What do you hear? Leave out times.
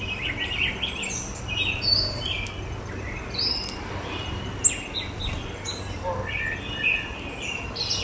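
Wild songbirds chirping and singing continuously, many short high calls and trills overlapping, over a steady low hum.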